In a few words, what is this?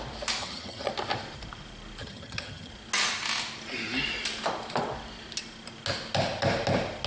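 ratchet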